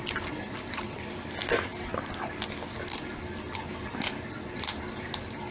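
Snow crab legs being eaten: about a dozen small, irregular shell cracks and clicks as the shells are broken and picked apart by hand, with chewing. The sharpest crack comes about one and a half seconds in.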